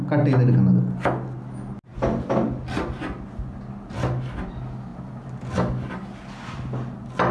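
Kitchen knife chopping on a plastic cutting board: scattered sharp knocks of the blade against the board, a second or so apart, with one louder knock near the end.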